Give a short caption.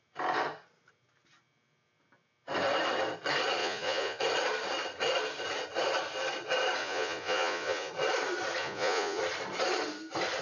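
Hand saw cutting through plywood held in a vise.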